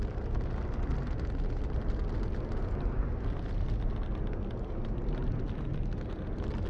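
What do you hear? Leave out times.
Strong wind blowing steadily as a deep, even rumble, with no separate knocks or tones standing out.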